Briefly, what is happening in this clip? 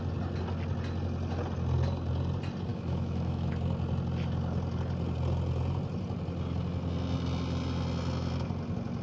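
JCB 3DX backhoe loader's diesel engine running steadily while the backhoe arm digs soil on a riverbank.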